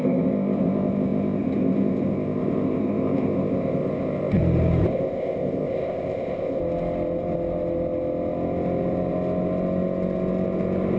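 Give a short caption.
Citroën saloon race car's engine under racing load, heard from inside the cockpit over steady road and wind noise.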